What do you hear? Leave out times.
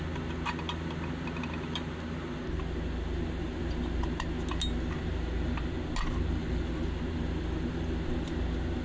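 Light clicks and clinks of a Tonka toy van's pressed-steel body, chassis and plastic interior being handled and pulled apart, scattered irregularly, over a steady low hum.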